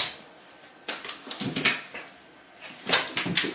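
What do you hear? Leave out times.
Cats scrambling and pouncing on a hard floor.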